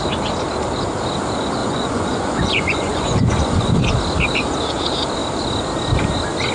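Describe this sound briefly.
Riverbank ambience: a steady high insect drone with scattered short chirps of small birds over a low, even background rush.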